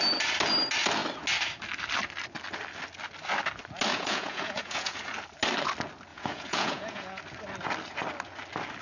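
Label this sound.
gunfire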